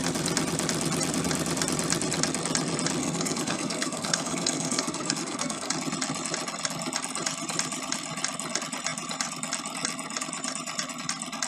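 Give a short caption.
Mamod and Wilesco live-steam model engines running, with a rapid, steady clatter and a hiss as they drive the belts, line shafting and miniature workshop machines.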